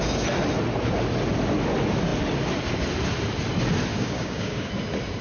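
Empty autorack freight cars rolling past on steel wheels, a steady rumble along the rails that eases off slightly as the last car goes by near the end.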